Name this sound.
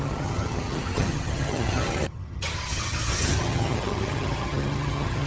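car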